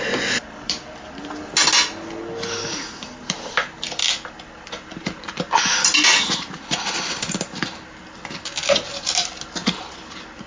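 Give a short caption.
A metal butter knife and a plastic credit card scraping and clicking against the woofer's aluminum trim ring as it is pried loose from its double-sided tape, with scattered metallic clinks.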